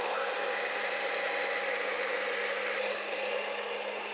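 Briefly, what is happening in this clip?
Braun stick blender running steadily with a constant motor hum, whizzing through Caesar dressing in a tall jug while grapeseed oil is poured in to emulsify it.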